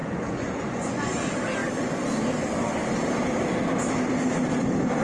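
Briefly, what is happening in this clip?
Seoul Subway Line 2 train running through a tunnel, heard from inside the car.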